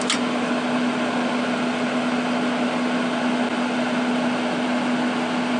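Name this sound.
fan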